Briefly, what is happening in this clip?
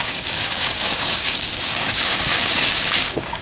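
Scissors snipping through a clump of orchid roots, a scattering of sharp clicks.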